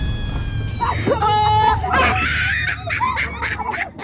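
High-pitched screaming: one long held scream that falls slightly in pitch, then a shorter, lower cry just after a second in, followed by rougher shrieking.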